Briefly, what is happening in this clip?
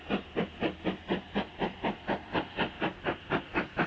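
Preserved British steam locomotive hauling a goods train.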